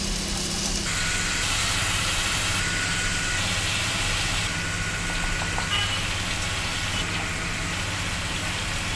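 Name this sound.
frying food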